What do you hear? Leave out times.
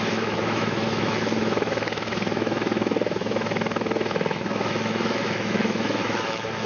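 Sikorsky S-76A twin-engine helicopter running on the ground with its rotors turning, a loud steady sound that holds level throughout as it taxis.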